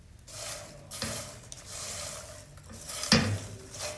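A spatula stirring freshly popped popcorn in a pan, giving a dry rustling and scraping against the pan in several bursts. A single sharp knock on the pan comes a little past halfway.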